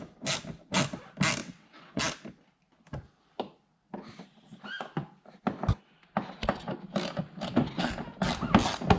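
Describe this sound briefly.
A screwdriver tightening small screws through a plastic winglet into the car's front fascia.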